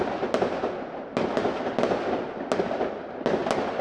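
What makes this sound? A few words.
fireworks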